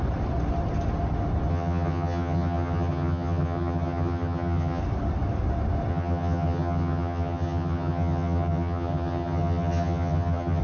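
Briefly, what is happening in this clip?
Scania L94UB city bus heard from inside the cabin while under way: a steady low rumble of the rear engine and road noise, with a continuous whine that drifts slightly up and down in pitch.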